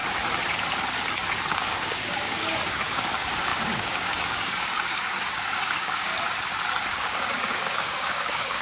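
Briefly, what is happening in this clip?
Heavy rain pouring steadily onto floodwater, a dense even hiss of drops on the water's surface.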